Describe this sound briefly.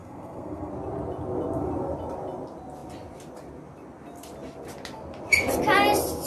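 Foil juice pouch handled and crinkling as a plastic straw is pushed into it.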